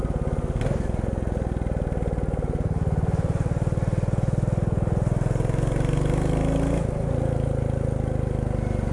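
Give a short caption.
Royal Enfield Classic 350's single-cylinder 349 cc engine thumping through its exhaust while riding. Its pitch rises and falls a few times with throttle and gear changes.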